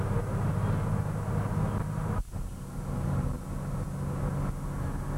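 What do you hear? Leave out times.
School bus engine and road noise droning inside the moving bus's cabin, with passengers' voices talking over it.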